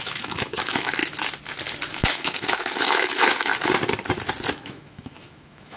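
Foil wrapper of a Panini trading-card sachet crinkling in the hands as it is torn open, with one sharp snap about two seconds in.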